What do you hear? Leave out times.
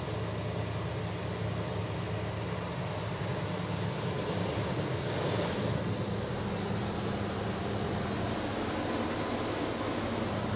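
Claas Jaguar 840 forage harvester's diesel engine, heard from the cab: a few light clicks and knocks.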